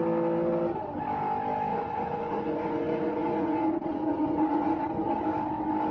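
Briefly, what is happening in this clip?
Race car engine heard from inside the cockpit, pulling hard with its pitch climbing.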